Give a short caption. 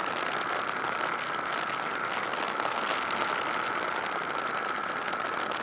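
Honda VFR800 VTEC's V4 engine running steadily under way on the open road, mixed with continuous wind and road rush.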